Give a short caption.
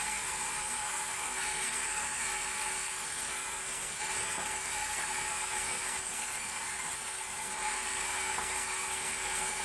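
Large vertical band saw running with a steady high whine while it rips timber into boards, the cutting hiss over the whine.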